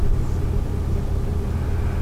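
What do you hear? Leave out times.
Steady low rumble of background room noise, unchanging throughout, with a few faint brief sounds above it.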